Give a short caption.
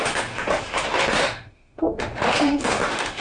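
Scissors snipping and a toy's plastic blister pack crinkling as it is cut open.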